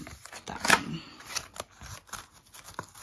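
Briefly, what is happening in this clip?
Laminated cards and clear plastic binder pockets being handled and flicked through: a run of light clicks, taps and plastic rustles. There are two brief murmurs of voice.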